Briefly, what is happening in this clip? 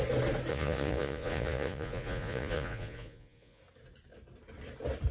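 Die-cast Disney Cars toy cars clattering against each other in a plastic bowl as they are stirred by hand.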